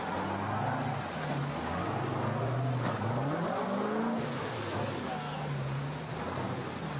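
Truck engine running steadily under load, its note dipping and climbing again about two and a half seconds in and once more near the end.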